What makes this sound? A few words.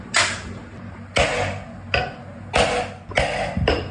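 motor disassembly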